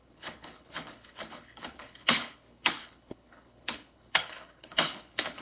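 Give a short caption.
Kitchen knife chopping garlic cloves on a cutting board.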